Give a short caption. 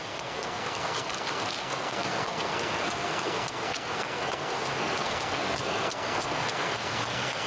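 Close-up eating sounds.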